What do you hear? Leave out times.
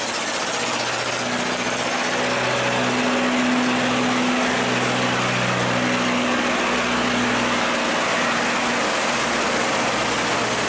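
Boat engines running as cargo boats and a steel barge push through the sluice gate against strong rushing, churning water.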